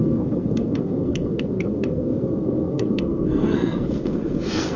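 Steady low rumble with a few light clicks, then rustling of fabric and gear twice near the end as someone moves inside a tent.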